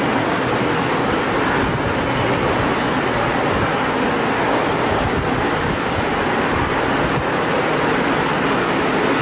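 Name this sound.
background noise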